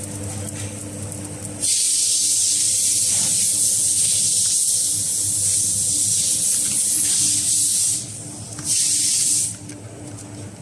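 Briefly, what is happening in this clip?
Steady machinery hum with scattered light clicks as roll film is threaded by hand through the straw packing machine.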